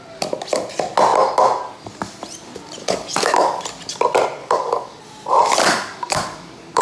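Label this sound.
stacking cups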